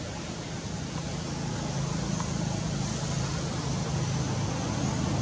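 A steady low rumble with a hiss over it, slowly growing louder.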